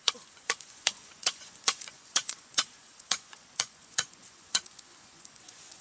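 A knife chopping with sharp, regular strokes, about a dozen at two to three a second, stopping about four and a half seconds in.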